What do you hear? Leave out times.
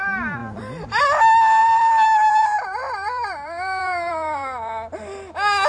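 A woman wailing in long, high, wavering cries, several in a row, some sliding down in pitch.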